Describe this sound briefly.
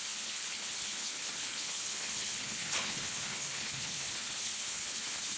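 Spray gun of a Foam Tornado spray foam system hissing steadily as it sprays open-cell foam insulation.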